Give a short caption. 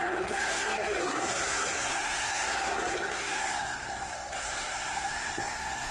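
Losi Strike 1/10 short course RC truck's brushed 550-size electric motor and drivetrain whining as it is driven, the pitch rising and falling with the throttle.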